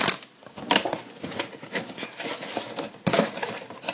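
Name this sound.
plastic wrapper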